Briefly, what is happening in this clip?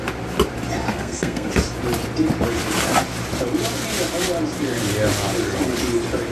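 Small cardboard box being opened and handled by hand.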